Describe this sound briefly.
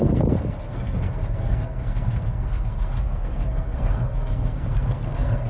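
1960 Ford pickup truck's engine idling steadily, with a few short knocks and bumps of handling.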